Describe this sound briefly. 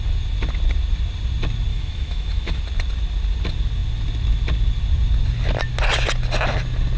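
Car cabin while driving slowly on a snow-covered road: a steady low engine hum and road rumble, the hum stepping up and down a little in pitch.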